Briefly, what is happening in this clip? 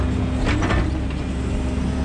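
A 13-tonne excavator's diesel engine running steadily under hydraulic load, with a low rumble and a steady hum. Several sharp clanks and knocks from the steel bucket and the muck are heard as it tips soil into a tipper lorry and digs the ground.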